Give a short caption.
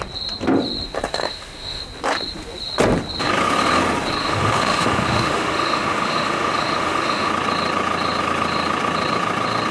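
Crickets chirping in a steady pulse.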